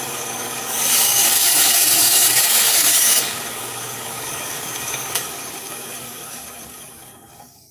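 Bandsaw running, its blade cutting through a 3/4-inch square scrap stick of wood about half a second in, with a louder hissing rasp for about two and a half seconds until the cut is through. After the cut it runs on, there is a click, and the saw winds down to a stop near the end.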